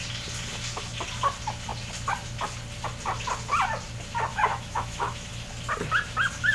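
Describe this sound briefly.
One-month-old Shih Tzu puppies crying.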